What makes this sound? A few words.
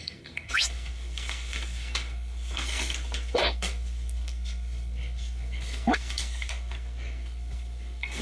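baby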